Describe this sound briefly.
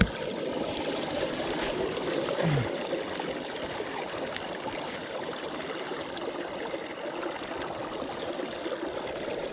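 Pond water rushing and gurgling steadily down an overflow drain pipe through its slotted plastic 'canary cage' trash guard, the guard being cleared of debris.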